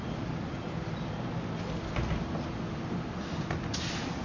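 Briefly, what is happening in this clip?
Street traffic with a city bus running at the stop, a steady rumble.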